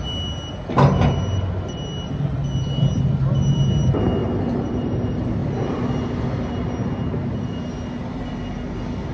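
Rail transfer cart's warning beeper sounding in short, evenly repeated high beeps. About a second in, a single sharp metal clank as the automatic towing hook latches into the platform trolley's hitch, then the cart's electric drive runs with a steady low hum.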